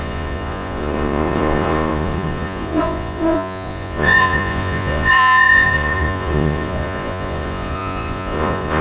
Cais Gás, Lisboa, Portugal - Creaking pontoon
Ferry pontoon creaking with the waves on the Tagus river. Recorded with Zoom H5 and the standard XYH-5 stereo head (XY 90° configuration).